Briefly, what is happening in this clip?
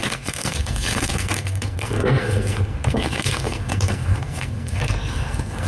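A Pokémon Guardians Rising booster pack's foil wrapper crinkling and tearing as it is opened by hand.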